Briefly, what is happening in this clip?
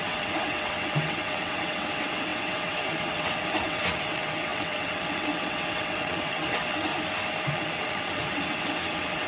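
Prusa MK4 3D printer converted to a pellet extruder, running mid-print: a faint, steady hum with several held tones and a few light ticks scattered through.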